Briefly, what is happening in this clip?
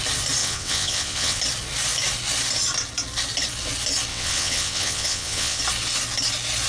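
Sliced onions, green chillies and tomatoes sizzling in hot oil in a kadhai while a metal spatula stirs and tosses them, scraping against the pan.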